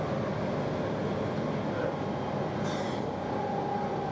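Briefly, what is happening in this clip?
Steady running noise inside a moving JR East Joban Line train, wheels on rail.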